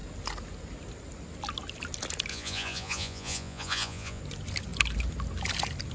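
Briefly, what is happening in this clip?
Creek water trickling and splashing.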